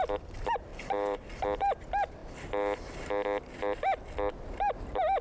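Teknetics T2+ metal detector's audio signals as the coil sweeps over closely spaced non-ferrous targets: a quick run of short beeps, about three a second. Some rise and fall in pitch, and others are flat, buzzy tones. The detector is sounding the neighbouring targets as separate signals.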